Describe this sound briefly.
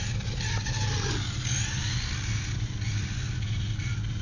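ZD Racing 1/8 short course RC truck's brushless motor whining as it is driven, rising and falling in pitch several times as it speeds up and slows, over a steady low rumble.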